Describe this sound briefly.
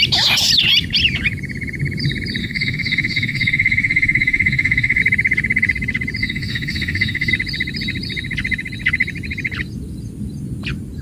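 Jungle bush quails calling.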